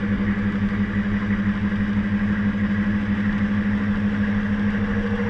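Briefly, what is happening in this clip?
Washing machine running with its drum turning, heard from inside the drum: a steady motor hum over a fast, even rumble.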